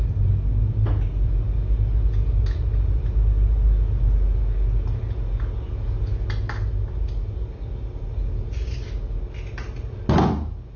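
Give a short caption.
A steady low rumble with scattered light clicks and knocks.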